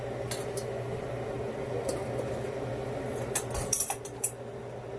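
A big pot of seafood boil bubbling on the stovetop over a steady hum, with a few sharp clicks and clinks about three and a half to four and a half seconds in.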